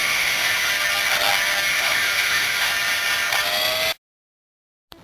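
Dremel rotary tool spinning a bluestone grinding stone against the aluminium exhaust port of a Yamaha Blaster two-stroke cylinder, a steady high motor whine over a grinding hiss. Its pitch rises a little just before it cuts off abruptly about four seconds in.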